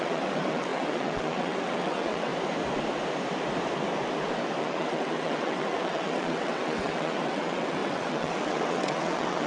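Steady, even rush of a mountain stream's flowing water.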